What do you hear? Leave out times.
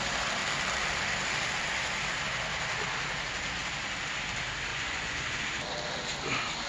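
Brass OO gauge Pennsylvania Railroad E6 model steam locomotive running on track, pulling passenger cars: a steady rolling rattle of wheels on rails with a faint electric-motor whine that wavers in pitch.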